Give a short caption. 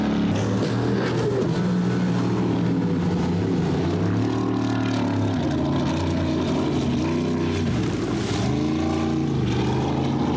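Racing powerboat engine running at high revs.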